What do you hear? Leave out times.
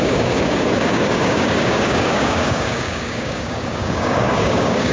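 Surf breaking and washing up a sandy beach.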